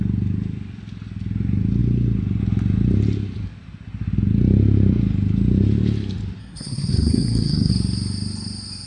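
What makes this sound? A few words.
car engine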